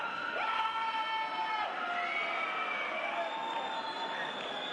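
Crowd cheering and shouting, with many voices holding long shouts over one another.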